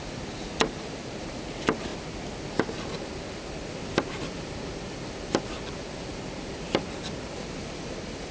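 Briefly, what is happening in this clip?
Food-preparation sounds.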